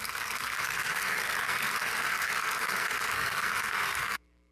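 Audience applauding, a dense patter of many hands clapping that swells up and then cuts off abruptly near the end.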